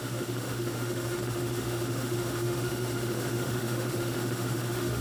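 Domestic zigzag sewing machine running steadily as it sews a dense zigzag satin stitch through fabric held in an embroidery hoop. The electric motor hums under a fast, even ticking of the needle mechanism.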